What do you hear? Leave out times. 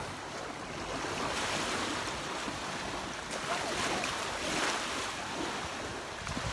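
Small sea waves breaking and washing up on a sandy shore, surging a few times.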